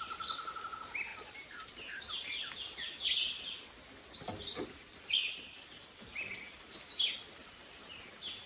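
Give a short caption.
Several forest birds calling and chirping, short high notes over and over.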